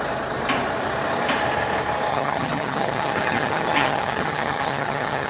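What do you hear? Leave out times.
Cummins N14 diesel of a Freightliner FLD semi truck running at low speed as the rig rolls slowly past close by, pulling a loaded flatbed trailer, with a few short sharp ticks over the steady engine sound.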